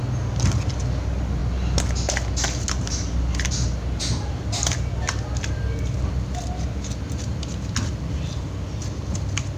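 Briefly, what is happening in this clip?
Homemade white slime being kneaded and stretched by hand, giving irregular sticky clicks and pops, over a steady low hum.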